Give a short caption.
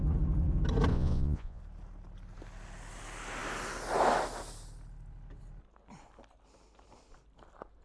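Takeuchi TB216 mini excavator's three-cylinder diesel running under hydraulic load while the bucket digs and drops soil, with knocks and scrapes over the engine.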